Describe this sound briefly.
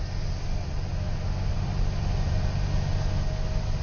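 Coach engine drone and tyre noise on a wet road, heard from inside the front cabin of a moving bus in heavy rain, with the horn tooting.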